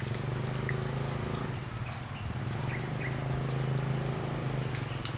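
A steady low engine hum, like a motor vehicle running, with a few faint short chirps and clicks over it.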